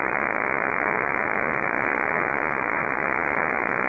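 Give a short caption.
A Malachite DSP software-defined receiver in sideband mode gives a steady, dull hiss of band noise with the treble cut off by its narrow filter. No station is audible.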